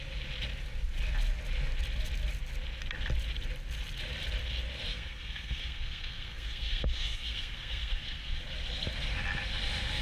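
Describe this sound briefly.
Wind rumbling on an action camera's microphone while riding down a groomed slope.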